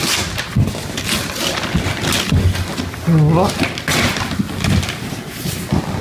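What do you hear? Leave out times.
Wrapping paper being torn and crinkled off a large gift box in a series of short rips.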